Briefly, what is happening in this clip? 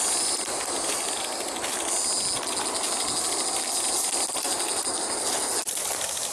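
Hikers' footsteps crunching on a rocky, grassy trail, over a steady rushing background noise.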